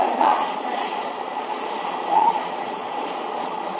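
Steady, fairly quiet background hiss of room noise, with a couple of brief faint sounds about half a second and two and a half seconds in.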